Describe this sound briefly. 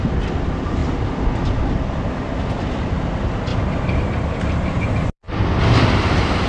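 Construction machinery running steadily during a concrete pour.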